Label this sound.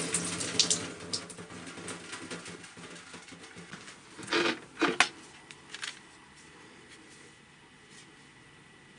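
running water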